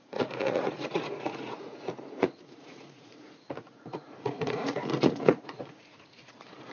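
Folding knife slitting tough clear packing tape along a cardboard box's seam while gloved hands press on the box. Scratchy rustling and crinkling come in uneven spells, with a sharp click about two seconds in.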